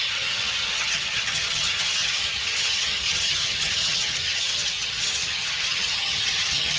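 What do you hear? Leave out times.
HO and N scale model trains running on the layout.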